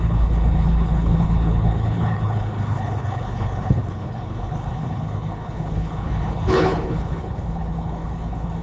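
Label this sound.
diesel train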